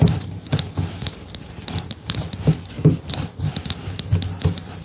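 A hand kneading whole-wheat flour dough in a plastic bowl: faint, irregular squishing and pressing sounds with soft knocks against the bowl, a few a second.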